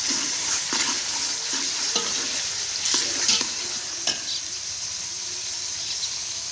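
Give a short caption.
Chopped onions sizzling as they fry and brown in ghee in an aluminium pot, stirred with a steel ladle that scrapes and clicks against the pot now and then.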